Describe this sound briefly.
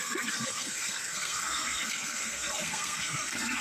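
Shallow stream running over rocks in a small riffle: a steady rushing of water.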